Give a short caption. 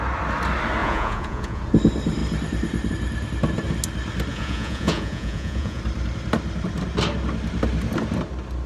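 A steady low motor drone, with scattered sharp metallic clicks and clatter from pliers squeezing spring hose clamps onto polypipe fittings.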